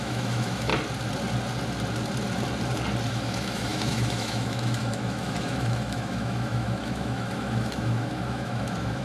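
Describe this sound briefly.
Sliced beef and onions sizzling in a hot frying pan after a splash of vinegar.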